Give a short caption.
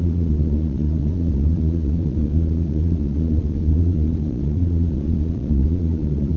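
Steady low rumble of outdoor background noise, with no bird calls standing out.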